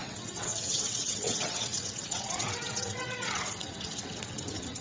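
Hot cooking oil sizzling in a karahi as salt is sprinkled in: a hiss that swells about a second in, then slowly eases off.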